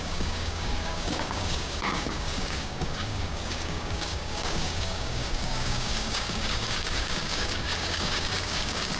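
Bakery kitchen sounds: a steady low machine hum, with a few sharp knocks and taps as tart dough is pressed by hand on a steel bench, the loudest about one and a half seconds in.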